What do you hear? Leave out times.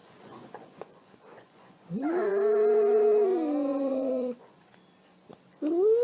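A pet's long, drawn-out howls.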